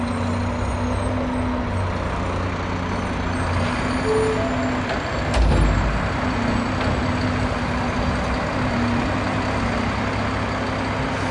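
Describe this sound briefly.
McNeilus garbage truck's diesel engine running at a distance with a steady hum.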